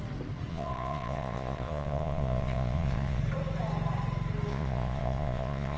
Soundscapes > Urban
Street Ambience, Bak Peng, Thailand (March 20, 2019)
Ambient recording of street life in Bak Peng, Thailand, from March 20, 2019. Features local activity, people, motorbikes, and typical urban sounds.